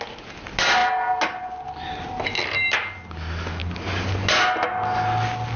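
Steel parts knocking and clanking against a steel frame: four sharp metal strikes that ring briefly, the loudest about half a second in and again about four seconds in. A low steady hum comes in about halfway.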